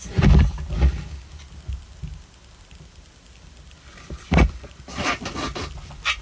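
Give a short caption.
Petri dishes and a thin transfer tool being handled inside a still-air box, giving scattered light knocks and clicks.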